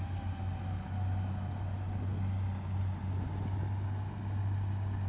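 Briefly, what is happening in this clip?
Shantui crawler bulldozer's diesel engine running under load as the dozer pushes soil. It is a loud, steady low throb that eases briefly a few times.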